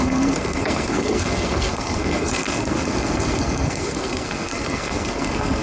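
Bicycles rolling along a wet asphalt path: a low, even tyre and wind hiss with a few light clicks and rattles from the bikes.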